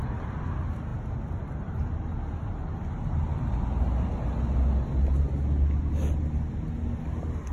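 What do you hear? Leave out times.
Outdoor traffic and wind noise: a steady low rumble on the microphone.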